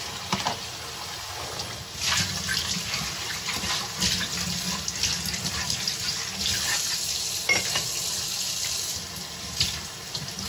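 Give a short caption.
Dishes being washed by hand in a stainless steel sink: tap water running steadily, with scattered clinks and knocks of plates, bowls and plastic containers being rinsed and set down.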